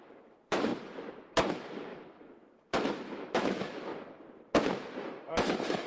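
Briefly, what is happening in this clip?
Semi-automatic rifle fire from M4-style carbines.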